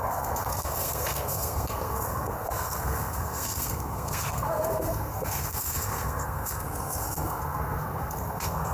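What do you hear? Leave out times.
Backyard hens and a rooster clucking quietly a few times while they scratch and peck through dry leaf litter, with scattered sharp clicks and rustles from their feet and beaks.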